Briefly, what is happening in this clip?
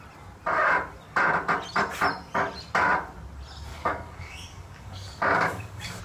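Birds chirping now and then, mixed with irregular louder short sounds that come in clusters.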